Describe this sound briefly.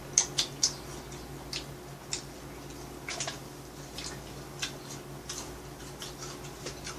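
Eating sounds: chopsticks clicking and tapping against plates and foil.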